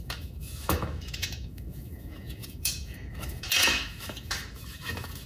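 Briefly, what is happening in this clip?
Scattered clicks, clinks and rattles of hand tools and small metal motorcycle parts being handled.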